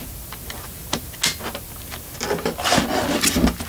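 Laptop battery pack pushed into its bay on the underside of the laptop, with small clicks and one sharp click about one and a half seconds in. Then rubbing and handling of the laptop's plastic case as it is lifted and turned over, with a soft low knock near the end.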